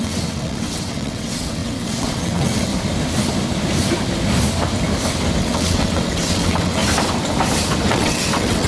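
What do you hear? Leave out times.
Chinese C2-class narrow-gauge steam locomotive working a passenger train at low speed.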